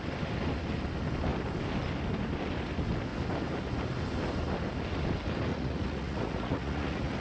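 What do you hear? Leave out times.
Wind buffeting the microphone over the steady rush of water along a sailboat's hull as it sails through choppy water.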